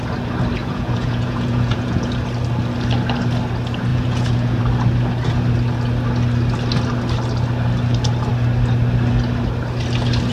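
Rinse water draining out of the wash tub of an XtremePowerUS portable twin-tub washer, a steady trickling pour. Wet clothes rustle now and then as they are handled, over a steady low hum.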